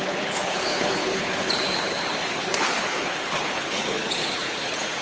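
Badminton rally: court shoes squeak briefly on the floor several times, and a racket strikes the shuttlecock once near the middle, over a steady hiss of hall noise.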